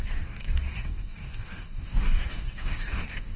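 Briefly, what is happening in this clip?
Wind buffeting the microphone with water lapping around the jet ski.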